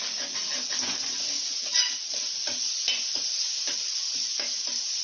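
Coarsely ground green chilli, garlic and ginger paste sizzling in hot oil in a steel kadhai, with a spoon stirring and scraping it around the pan. One sharper clink about two seconds in.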